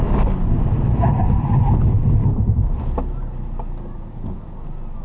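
Cabin sound of a Volkswagen slowing down: a low engine and road rumble that eases off about two and a half seconds in, with a few light clicks and knocks.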